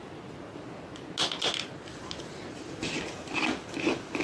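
A small plastic bottle with a pig-head cap being handled and twisted open: two sharp plastic clicks about one and a half seconds in, then a run of softer clicks and rustles near the end.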